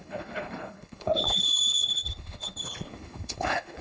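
A single high-pitched squeak held on one steady pitch for about a second and a half, dipping slightly as it ends, then a short click.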